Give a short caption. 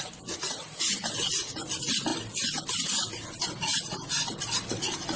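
Hand whisk stirring flour, sugar, ground sesame, milk and ghee into a thick cake batter in a bowl.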